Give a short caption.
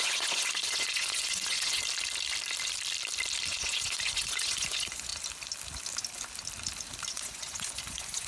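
Whole pomfret shallow-frying in hot oil in a pan over a campfire: a dense crackling sizzle.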